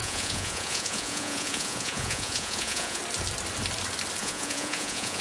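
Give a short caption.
Heavy rain pouring onto standing water on a street: a dense, steady patter of drops splashing on the flooded surface.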